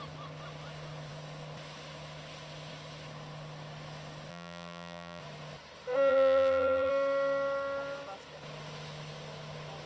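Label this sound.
ship horn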